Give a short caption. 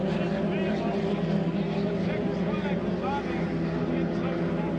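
2.5-litre class racing hydroplanes' inboard engines running at speed, a loud steady engine note whose pitch wavers slightly as the boats race.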